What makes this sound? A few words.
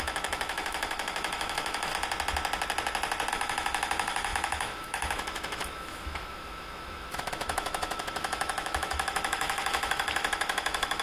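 adjusting instrument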